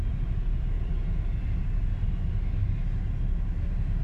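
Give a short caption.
Canadian Pacific double-stack container freight train rolling through a level crossing, a steady low rumble of the passing cars, heard from inside a car's cabin.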